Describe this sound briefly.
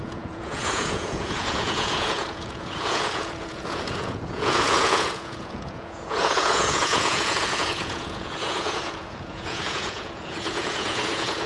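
Vintage Tamiya Hornet electric RC buggy driving on gravel, its motor and gears whining and its tyres scrubbing on the grit.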